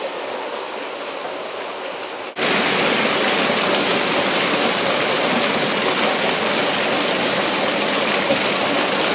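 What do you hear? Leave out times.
Dense, rain-like pattering of hundreds of plastic balls bouncing and rolling on the metal steps of an escalator.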